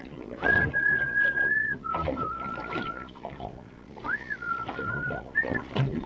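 A person whistling a slow tune: a high note held for about a second, then lower notes with a slight wobble, and a second phrase of a rising note and a held lower note about four seconds in.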